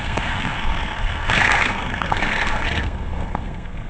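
Die-cast Hot Wheels car rolling along plastic Hot Wheels track: a quiet rolling rumble with a few light clicks.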